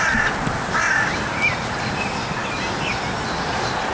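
A crow cawing twice, two harsh calls about a second apart, over a faint steady outdoor background.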